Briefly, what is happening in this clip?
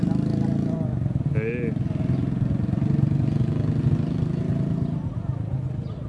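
Motorcycle engine running loudly and steadily close by.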